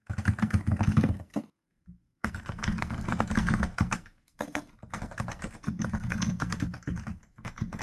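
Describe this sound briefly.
Typing on a Realforce R2 keyboard with stock 45 g Topre switches.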